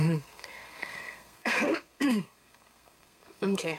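A woman's short vocal sounds: a brief voiced sound at the start, a cough about one and a half seconds in followed by a short falling voiced sound, and a short syllable near the end.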